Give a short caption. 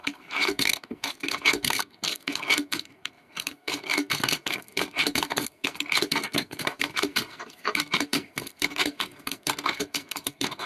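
Fingerboard clacking on a tabletop and cardboard ledge.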